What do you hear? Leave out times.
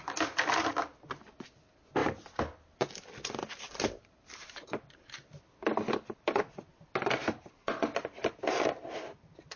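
Pens, stationery and clear MUJI plastic organizer trays being handled and set into a desk drawer: an irregular run of light clicks, clacks and rattles of plastic against plastic and the drawer bottom.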